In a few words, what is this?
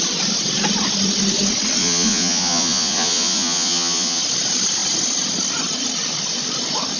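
air grinder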